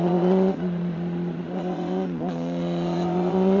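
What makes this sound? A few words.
motorcycle engine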